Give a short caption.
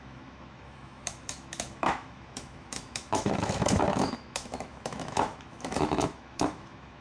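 Two Beyblade spinning tops clashing in a plastic stadium: irregular sharp clacks as the tops strike each other and the stadium wall.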